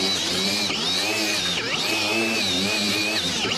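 Angle grinder with a hard steel wire cup brush running against a metal roof seam, scrubbing off old silicone sealant so new sealant can adhere. A steady high motor whine that dips briefly in pitch a few times.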